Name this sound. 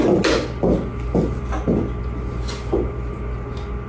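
voices and clicks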